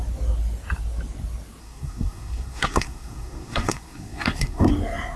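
Computer mouse clicking: a few sharp clicks, several in close pairs, with a louder short sound near the end.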